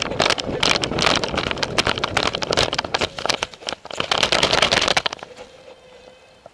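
Camera strapped to a running Doberman: loud, rapid, irregular knocking and rattling of the jostled camera mount with wind rush on the microphone as the dog runs. The noise stops about five seconds in, when the dog halts in the vegetation, leaving only a quiet outdoor background.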